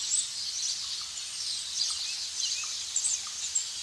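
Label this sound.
songbirds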